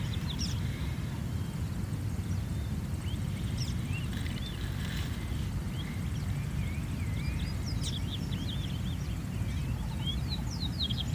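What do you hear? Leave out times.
Small birds chirping in short, scattered bursts of quick high calls over a steady low rumble.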